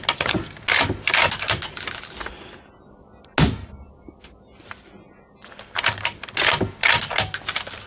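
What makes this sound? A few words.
sniper rifle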